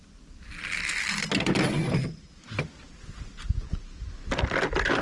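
Small die-cast toy car rolling along a wooden board: a rattling roll with sharp clicks and knocks, in two bursts, the louder about one and a half seconds in.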